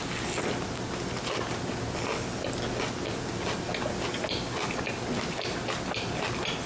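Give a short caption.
Chewing a mouthful of burger with crispy onion rings.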